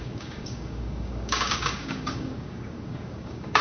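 A carrom striker being set down and tapped on the board: a click at the start, a quick cluster of clicks about halfway through, and a sharper, louder click near the end as it is placed on the baseline.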